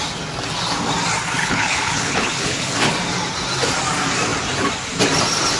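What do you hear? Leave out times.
Electric RC short-course trucks (Traxxas Slash 2WD) racing on dirt: motors whining up and down as they accelerate and slow, with tyres scrabbling and frequent short knocks.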